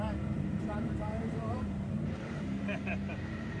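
Side-by-side UTV engine running steadily while driving, heard from inside the open cab, with snatches of voices over it.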